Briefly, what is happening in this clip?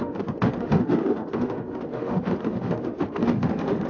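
Many fireworks going off across a city at once, heard from afar: a dense, unbroken barrage of overlapping bangs and crackles that blur into a rumble.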